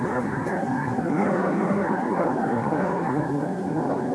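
Steady rushing background noise with no distinct events; it holds an even level throughout.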